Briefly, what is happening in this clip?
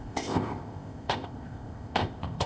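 A cooking utensil scraping and knocking against a wok while cooked spaghetti is tossed.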